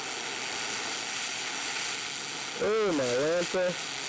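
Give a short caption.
MIG welding arc on aluminum at 22.5 V with 1/16-inch wire.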